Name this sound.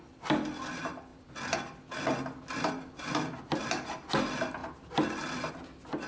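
thread tap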